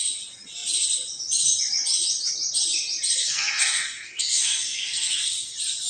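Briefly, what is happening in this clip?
Many small birds chirping together in a dense morning chorus of rapid, overlapping high chirps.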